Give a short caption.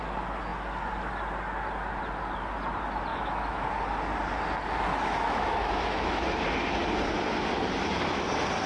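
A passenger train rushing past close by at speed.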